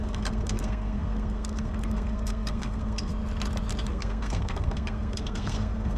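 Irregular small clicks and crackles of tape being cut and pulled off a coil of fiber optic cable, with the cable being handled. Under it runs the bucket truck's engine, a steady low hum.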